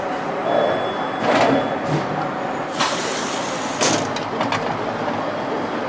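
Engine assembly-line machinery running steadily, with a hiss lasting about a second around the middle, then a sharp clack and a couple of lighter clicks.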